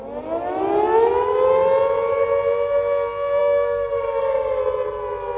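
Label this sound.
air raid siren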